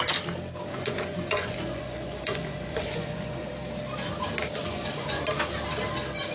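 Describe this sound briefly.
Chicken nuggets deep-frying in hot oil in a hard-anodised wok, with a steady sizzle.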